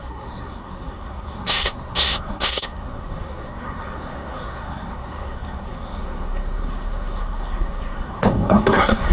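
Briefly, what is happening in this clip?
Aerosol spray can with a thin straw giving six short hisses in two sets of three, blowing through a blocked carburettor pilot jet.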